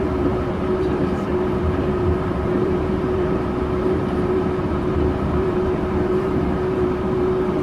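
Cabin noise of a Yurikamome rubber-tyred automated train running at steady speed on its concrete guideway: an even rolling rumble with a steady hum held at one pitch.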